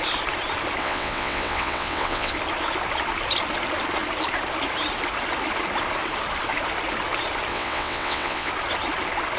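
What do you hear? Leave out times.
Waterfall water rushing steadily, with short, high bird chirps now and then.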